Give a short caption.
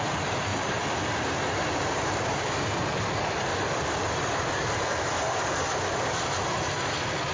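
Freight cars of a mixed manifest train rolling past at speed.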